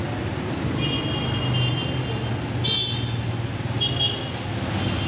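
Street traffic in the rain: a steady engine hum and an even hiss of rain and wet road, with several short high-pitched tones cutting in over it.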